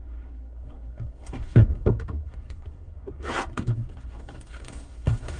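Trading cards and packs being handled on a table: a few short knocks, the loudest about two seconds in, and a brief rustle of cards sliding around the middle, over a low steady hum.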